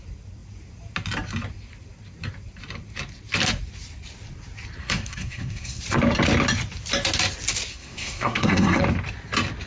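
Steel and friction clutch plates of a ZF 8HP55 automatic transmission clicking and clattering against each other as they are handled and fitted into the clutch pack. A few separate clicks come first, then denser rattling from about five and a half seconds in.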